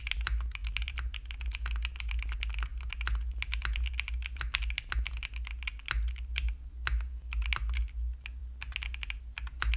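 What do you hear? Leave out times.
Fast, continuous typing on an aluminium-top QK60 mechanical keyboard with stock Emogogo Hybrid Black switches, an FR4 plate with plate foam and DMK keycaps.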